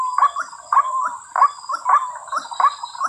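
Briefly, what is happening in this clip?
White-breasted waterhen calls.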